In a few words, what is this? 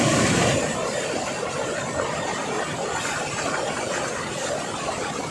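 waterfall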